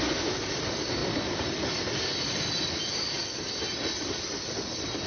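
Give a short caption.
CSX freight train of open hopper cars rolling past close by: steady wheel-on-rail noise with a high, thin wheel squeal running through it.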